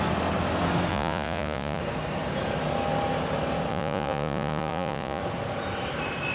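Steady background hum of road traffic, even and without sudden events.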